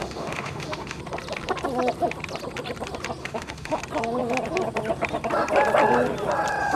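A flock of chickens clucking as they feed, over many quick clicks of beaks pecking grain from a plastic trough. The clucking grows louder and busier about four and a half seconds in.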